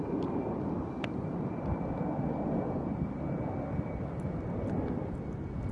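Aircraft passing over: a steady rushing rumble with a faint high whine held through it.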